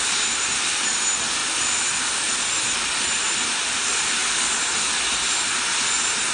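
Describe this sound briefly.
LMS Royal Scot class steam locomotive No. 46100 blowing off steam through its safety valves: a loud, steady hiss that does not let up. It is the sign of a boiler at full working pressure while the engine stands.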